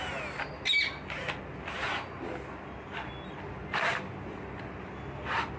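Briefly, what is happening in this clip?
Flipkart SmartBuy YLCD-1820 20 V cordless drill run briefly.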